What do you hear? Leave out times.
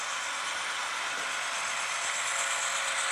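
HO-scale model train running along the layout track: a steady mechanical whir and rattle of motor gears and metal wheels on rail.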